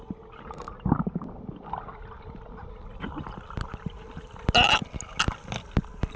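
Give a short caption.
Underwater sound picked up through a camera housing: gurgling, bubbling water with scattered clicks and knocks and a faint steady hum underneath.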